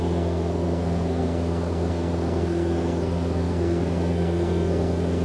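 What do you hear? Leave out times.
Cessna F152's four-cylinder piston engine and propeller droning steadily in cruise flight, heard from inside the small cabin.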